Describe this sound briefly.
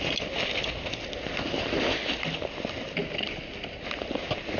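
Handling noise from a small camera held in a gloved hand with a tow rope: irregular rustling, scraping and scattered sharp knocks.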